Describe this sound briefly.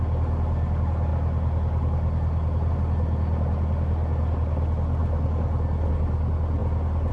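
Cessna 150H's Continental O-200 four-cylinder engine and propeller running steadily at low power on the ground, heard from inside the cockpit as an even, unchanging low hum.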